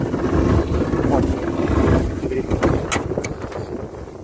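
A crab pot being hauled up by hand on its rope over the side of an aluminium boat, against a low wind rumble, with a few sharp knocks about three seconds in as the pot nears the hull.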